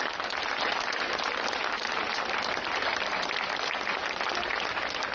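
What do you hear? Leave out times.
Large audience applauding: dense, steady clapping from many hands.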